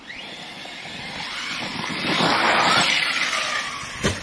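Large-scale electric RC car accelerating: its brushless motor whines higher over a rushing drive noise that swells loudest a little past the middle and then fades. A single sharp knock comes near the end.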